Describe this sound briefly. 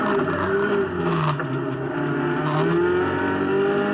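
Fiat Seicento Kit Car's small four-cylinder engine heard from inside its stripped race cabin on a tight circuit. It revs up hard through the gears, drops in pitch at each shift, and falls back under braking for the corners, over and over.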